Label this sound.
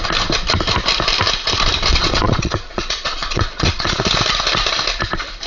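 paintball marker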